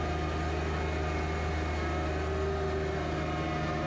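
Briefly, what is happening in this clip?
John Deere 1025R compact tractor's three-cylinder diesel engine running steadily.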